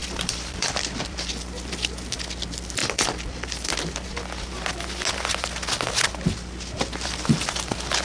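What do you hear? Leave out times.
Tissue paper crinkling and rustling in short bursts as the stuffing paper is pulled out of a leather handbag.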